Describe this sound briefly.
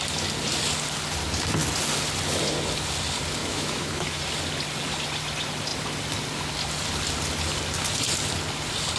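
Rain falling on the branches and leaves close by: an even hiss with scattered sharper drop ticks, over a steady low hum.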